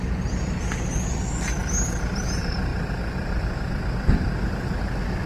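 Steady low rumble of road traffic and car engines. A few short high chirps come between about half a second and three seconds in, and a brief knock a little after four seconds.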